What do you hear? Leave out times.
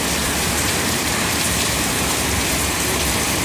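Steady rain falling on wet pavement, an even hiss broken by a few sharp ticks.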